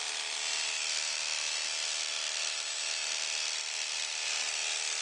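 Electric horse clippers buzzing steadily as they are run through a cob's thick winter coat.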